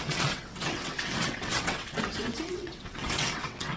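Reusable plastic shopping bag rustling and crinkling as it is lifted and rummaged through by hand, with short bursts of crackling handling noise.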